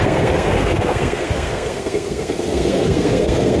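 Wind buffeting the microphone: a low, uneven rumble that eases about halfway through and builds again near the end.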